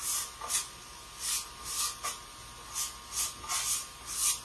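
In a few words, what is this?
paintbrush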